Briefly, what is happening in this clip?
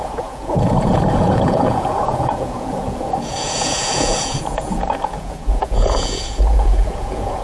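Scuba diver breathing through a regulator underwater.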